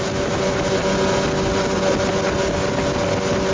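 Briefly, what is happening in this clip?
A motorboat's engine running at a steady speed as the boat moves across the water.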